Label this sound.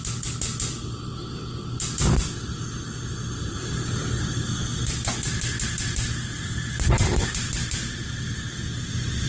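stove igniter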